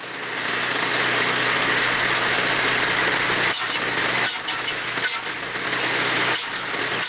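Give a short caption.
Vintage cordwood buzz saw, its 30-inch circular blade belt-driven by an 8 hp Tecumseh engine, running steadily.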